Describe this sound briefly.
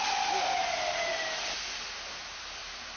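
An emergency vehicle's siren winding down.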